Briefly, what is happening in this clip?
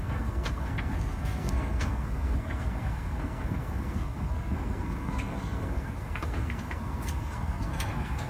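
Steady low running rumble inside the cab-front lounge of a Kintetsu 50000 series Shimakaze electric limited express travelling along the line, with scattered light clicks throughout.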